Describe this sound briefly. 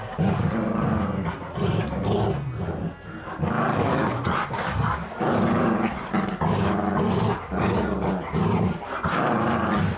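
A Chihuahua and a bigger dog play-fighting, with rough growling in repeated bursts throughout.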